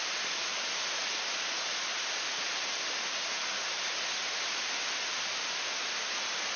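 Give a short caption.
A waterfall with about a 77 m drop, heard close to its base: a steady, loud hiss of falling water.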